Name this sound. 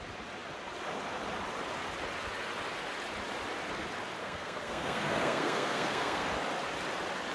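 sea waves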